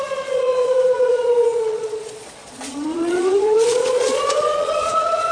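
A siren wailing: its tone falls slowly, fades out briefly about two and a half seconds in, then rises again and holds at a high, steady pitch.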